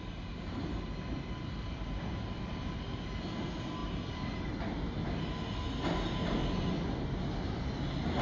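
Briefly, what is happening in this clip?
An R142A subway train pulling into an underground station. Its wheels rumble on the rail, louder as it comes in.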